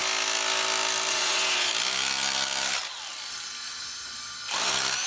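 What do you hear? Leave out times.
Bosch GBH2-28L corded SDS-Plus rotary hammer in hammer-only mode, driving a flat chisel into poured concrete.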